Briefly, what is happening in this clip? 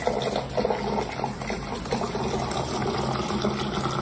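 Water pouring steadily from the spout of an Electrolux countertop water purifier into a plastic cup, filling it, with a faint steady low hum underneath.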